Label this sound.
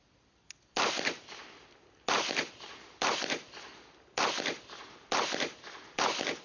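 pistol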